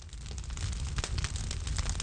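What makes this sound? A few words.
campfire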